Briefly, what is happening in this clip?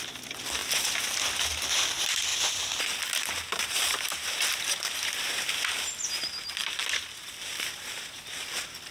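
Footsteps crunching through dry leaf litter, with dead branches rustling, scraping and cracking as dead wood is gathered for firewood. A small bird gives a short high chirp a few times in the background.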